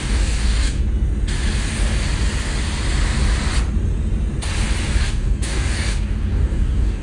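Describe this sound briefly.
Compressed-air gravity-feed spray gun hissing as it sprays automotive paint onto a car body panel. The hiss cuts out briefly several times between passes, over a steady low rumble.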